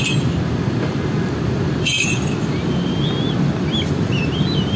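Steady low outdoor rumble with a brief hiss about two seconds in, and a few short, wavering bird chirps in the second half.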